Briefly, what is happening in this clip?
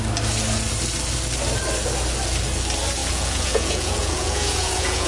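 Chicken pieces sizzling on a hot flat steel griddle.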